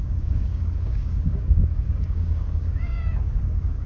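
A cat gives one short meow about three seconds in.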